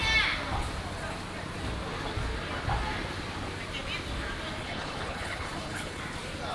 苗北公有零售市場, 苗栗市 - Outside the market
Outside the market, Street vendors, Traffic sound